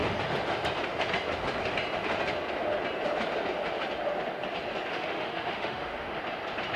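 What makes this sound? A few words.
passenger train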